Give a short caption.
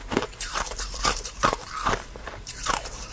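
Ice being bitten and crunched between the teeth, picked up close by a clip-on microphone.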